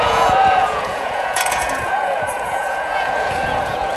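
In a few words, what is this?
crowd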